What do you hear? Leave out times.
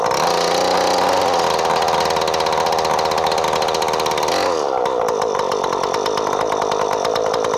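Straight-piped two-stroke engine of a Husqvarna 336FR brushcutter running.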